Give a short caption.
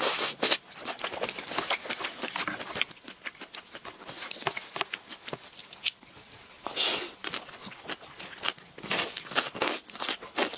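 Close-miked mukbang eating of spicy beef tripe and gongcai in chili oil: a dense, irregular run of wet crunching and chewing clicks, with a few longer slurps.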